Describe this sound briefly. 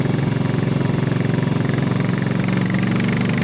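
Exhaust of a Royal Enfield Classic 500 EFI's single-cylinder four-stroke engine thumping steadily on the move, recorded from just above the exhaust.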